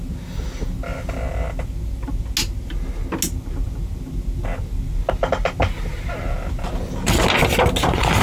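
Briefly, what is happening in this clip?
Mini claw machine: scattered clicks and several loud rattling, knocking bursts.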